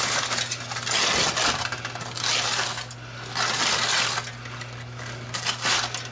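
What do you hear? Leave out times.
Crumpled aluminum foil crinkling loudly in repeated bursts as the layers of a foil packet of potatoes are pulled open by hand, with short pauses between handfuls.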